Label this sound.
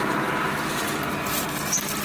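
banana bunch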